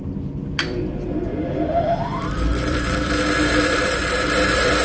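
Pedestal bench grinder switched on with a click about a second in, its motor whine rising in pitch as the wheel spins up and then holding steady. From about halfway through, a steel lathe tool bit is held against the wheel, adding the steady hiss of grinding.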